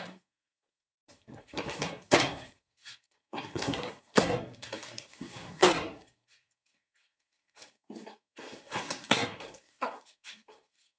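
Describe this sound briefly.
Bread dough being handled in a steel tub: heavy thuds and slaps as the mass of dough is dropped in from the kneading machine and punched down by hand, coming in bursts with short pauses between.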